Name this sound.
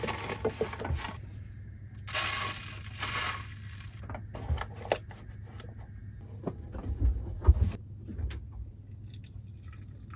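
coffee grinder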